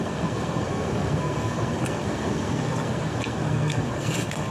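Steady low rumble of vehicle traffic in the background, with a few faint crisp clicks and crackles in the second half as crispy fried chicken batter is picked apart by hand and chewed.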